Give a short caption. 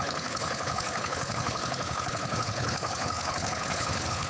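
Power tiller's single-cylinder diesel engine running steadily with a rapid, even chugging while it pulls through a flooded paddy field.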